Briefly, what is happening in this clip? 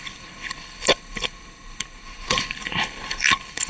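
Food preparation on a wooden chopping board.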